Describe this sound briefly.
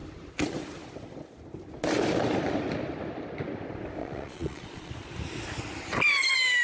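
Street fireworks.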